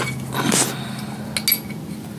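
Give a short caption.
Handling noise from a carburetor being turned over in the hand: a few light clicks and knocks.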